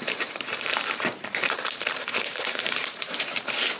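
Jiffy Airkraft padded kraft-paper mailing envelope being torn and crumpled open by hand: a run of irregular crinkling and crackling, louder for a moment near the end.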